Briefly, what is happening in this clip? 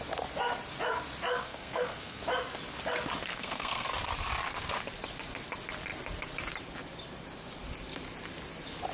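Kerry Blue Terrier puppies playing.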